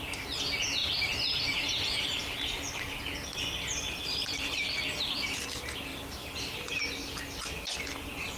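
Small birds chirping and twittering continuously, with a few sharp metallic clicks of bolts being handled at the engine block, the loudest two close together about seven and a half seconds in.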